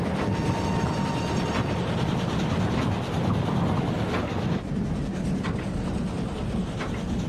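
Passenger train running: a steady rumble with occasional clicks of the wheels over the rail joints, heard from an open carriage window with rushing wind.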